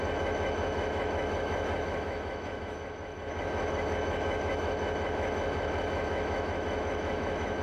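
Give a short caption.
A train running steadily.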